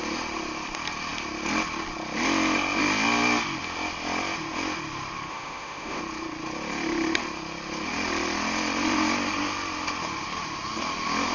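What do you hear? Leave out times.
Honda CRF 450R dirt bike's single-cylinder four-stroke engine being ridden, its revs rising and falling continually with the throttle.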